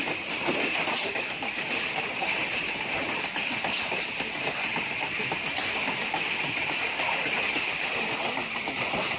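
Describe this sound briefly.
Passenger train running along the track, heard from its rear coach: a steady rolling rumble and hiss of wheels on rails, with a few sharp clacks.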